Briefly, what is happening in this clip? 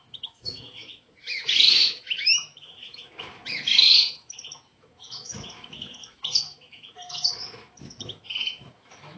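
European goldfinches (a caged breeding pair in breeding condition) calling and twittering.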